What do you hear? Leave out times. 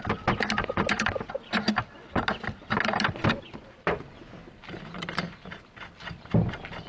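Ratchet wrench clicking in short bursts, with metal parts clinking, as a homemade bolt-and-socket puller is tightened on a Honda Dio scooter's aluminium crankcase half.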